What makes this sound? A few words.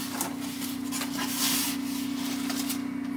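cardboard box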